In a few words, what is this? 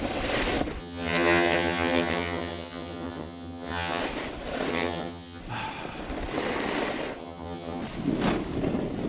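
snow sliding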